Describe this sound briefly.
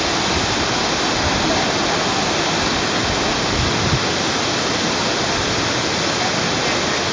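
Steady rush of Ravana Falls, water cascading down tiers of rock, heard as an even wash of noise.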